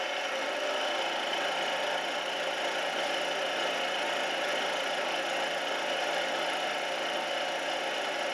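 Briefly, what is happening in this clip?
Indexable end mill with APMT 1003 carbide inserts cutting a metal block on a CNC milling machine: a steady, loud mix of spindle whine and cutting noise.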